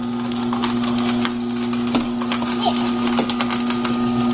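Horizontal slow (auger) juicer running with a steady low motor hum while its auger crushes carrot pieces pushed down the chute, giving irregular cracking and snapping.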